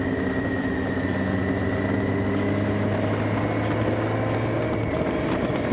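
BMW K1600 GTL's inline-six engine running steadily as the motorcycle rides along, with wind and road noise.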